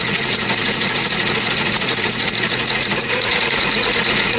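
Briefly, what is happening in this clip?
Industrial sewing machine stitching, a rapid clatter of stitches over a steady motor hum.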